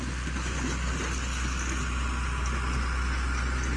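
LiuGong 414 motor grader's diesel engine running steadily at close range as the grader's blade pushes gravel along the roadbed.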